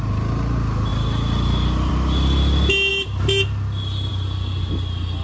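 Bajaj Pulsar NS125's single-cylinder engine running steadily under way in traffic. About three seconds in, a horn sounds two short honks.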